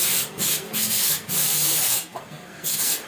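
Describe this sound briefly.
Hand scrubbing the grimy steering rack and subframe, a run of irregular rough rubbing strokes with short pauses between them.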